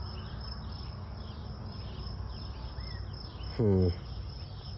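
A continuous high-pitched cricket trill over a low outdoor hum. About four seconds in, a man gives a single short 'hmm'.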